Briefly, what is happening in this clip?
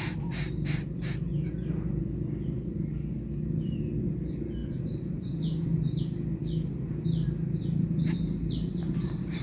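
Bird calls.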